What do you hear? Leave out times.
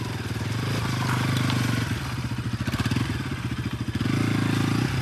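Bajaj Pulsar NS200's single-cylinder engine pulling the motorcycle through sticky clay mud.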